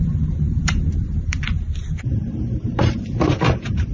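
Hands pressing into thick slime: soft sticky clicks and crackles, with a louder run of squishy pops about three seconds in, over a low steady rumble.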